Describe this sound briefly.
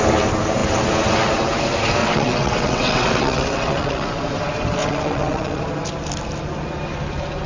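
Black Hawk helicopter running with a steady rotor and turbine drone.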